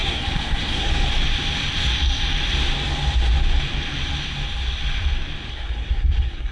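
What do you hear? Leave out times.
Wind buffeting the GoPro's microphone while skiing downhill, with the hiss of skis sliding on packed, groomed snow.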